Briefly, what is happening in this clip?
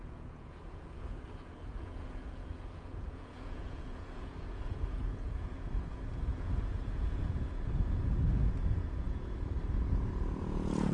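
Motor scooter being ridden, its engine running steadily under a low rumble of wind and road noise.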